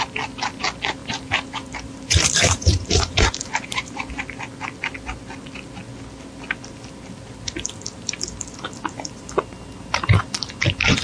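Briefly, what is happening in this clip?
A lionhead–Dutch mix rabbit chewing a whole cucumber.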